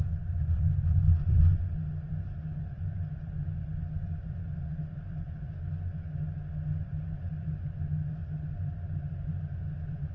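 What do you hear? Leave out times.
Airbus A321 cockpit noise while the airliner rolls out and taxis after landing.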